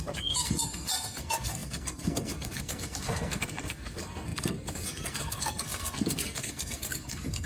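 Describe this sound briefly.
Golden snub-nosed monkey eating a peeled orange close up: wet chewing and lip-smacking clicks over a steady low rumble.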